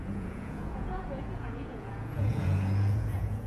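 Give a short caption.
City street traffic noise: cars going by on the road, with indistinct voices of passers-by. Several short low rumbles come through.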